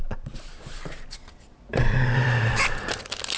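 Light clicks of trading cards being handled, then near the end the foil wrapper of a Pokémon booster pack crinkling and tearing as it is gripped and opened by hand.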